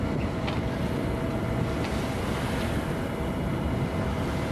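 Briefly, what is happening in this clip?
Wind buffeting the microphone over water rushing past a sailboat under way.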